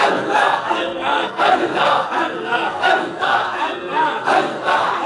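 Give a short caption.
A large congregation of men chanting zikr together, many voices in loud, rhythmic repeated calls with a steady pulse.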